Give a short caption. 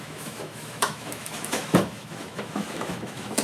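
Packing bag rustling as it is pulled down off a 3D printer, with scattered knocks as the printer is shifted on the desk.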